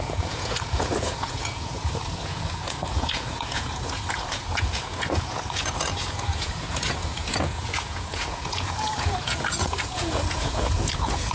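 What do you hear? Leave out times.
Close-miked eating: chewing and mouth sounds, with scattered sharp clicks of chopsticks against bowls and the grill pan.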